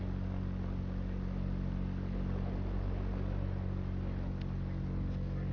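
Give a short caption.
Light sport aircraft's piston engine running at a steady speed, heard from inside the open cockpit over a noisy rush of air.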